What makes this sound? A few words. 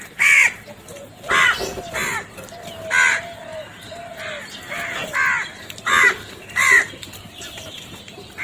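crow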